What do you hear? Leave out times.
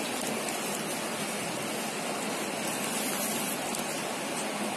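Plastic craft wire strands being handled and pulled through a woven lattice, giving a few soft clicks and rustles over a steady background hiss.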